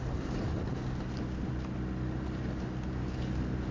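Outboard motor of a coaching launch running steadily at cruising speed, an even hum with wind and water noise over it.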